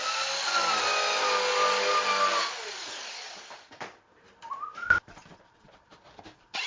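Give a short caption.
Rockwell Versacut compact circular saw cutting lengthwise through flooring planks, its motor whine wavering under load.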